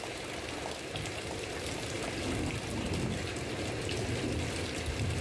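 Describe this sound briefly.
Steady rain falling on a roof, an even hiss of drops, with a low rumble that swells and fades now and then.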